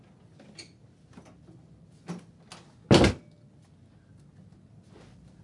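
Door sounds: a few faint clicks and knocks, then one louder short thud a little over two and a half seconds in.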